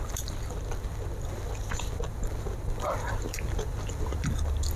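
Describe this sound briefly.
Close-up chewing and mouth sounds of someone eating rice, fried fish and sambal by hand, with scattered small clicks and crunches, over a steady low hum.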